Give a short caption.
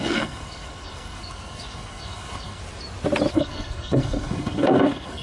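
Scattered knocks and thumps of a canoe being handled as it is lifted off a car roof and set on a wheeled canoe trolley.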